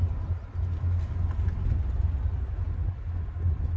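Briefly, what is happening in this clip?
Low, steady rumble of a car driving slowly, heard from inside the cabin.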